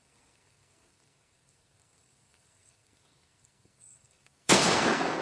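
A single hunting rifle shot about four and a half seconds in, sudden and loud, after near silence. It is followed by a noisy tail with scattered knocks as the camera is jolted.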